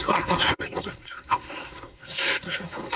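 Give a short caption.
Chickens clucking in a coop.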